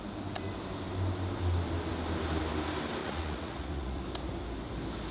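Shanghai maglev train gliding in along the platform, a steady rush of moving air with a low hum that drops in pitch as the train slows. Two faint ticks sound, about half a second in and near the end.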